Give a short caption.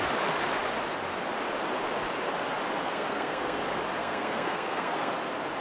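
Fast, shallow river rushing over rocks, a loud steady flow of whitewater.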